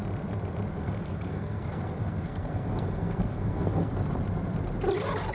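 Car running along a snowy street, heard from inside the cabin: a steady low rumble of engine and road noise.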